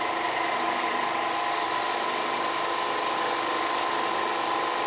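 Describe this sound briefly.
Bench belt sander running, with fabric pressed against its moving abrasive belt.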